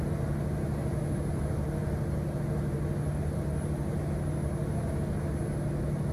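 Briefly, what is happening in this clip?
Inside the cab of a Peterbilt 579 semi truck at highway cruise: a steady low engine drone with road noise.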